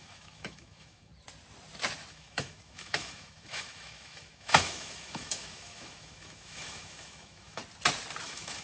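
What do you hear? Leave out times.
Irregular sharp knocks of a blade chopping at bamboo, with the rustle of dry bamboo stalks and leaves between the blows.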